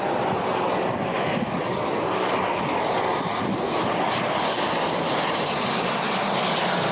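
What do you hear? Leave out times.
Cessna Citation CJ1 business jet's twin Williams FJ44 turbofans whining as it rolls along the runway.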